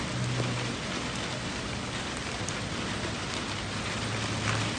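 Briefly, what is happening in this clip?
Light rain falling steadily, an even hiss with scattered faint drop ticks.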